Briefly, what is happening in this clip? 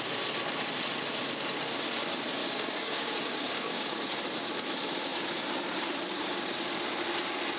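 Freight train cars rolling past: a steady noise of steel wheels on rail.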